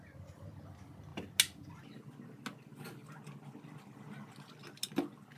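Handling of a small DC motor and a cardboard box on a wooden tabletop: a few sharp clicks and knocks, the loudest about one and a half seconds in and a quick pair near the end, over a low steady hum.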